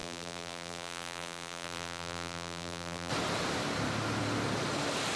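Sea waves washing steadily on the shore, with a faint steady low hum underneath.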